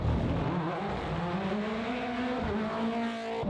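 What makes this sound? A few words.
rally car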